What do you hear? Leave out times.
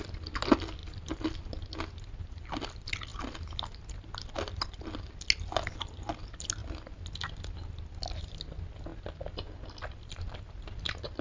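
Close-up eating sounds of chicken noodles with meatballs: irregular wet chewing and biting.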